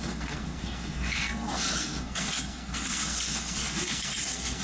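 Rustling and light knocks of disposable nappies being handled and pushed down into a boat's bilge, over a steady low rumble.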